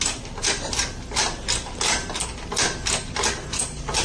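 Steady mechanical clicking, about three sharp clicks a second, alternating louder and softer.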